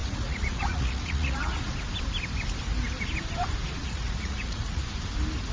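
Mallard ducklings peeping faintly in short, high notes, many scattered calls, with a few lower duck calls mixed in.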